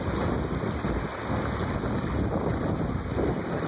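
Wind buffeting the camera microphone, a steady rumbling rush, over water splashing around the legs of someone wading through the shallows.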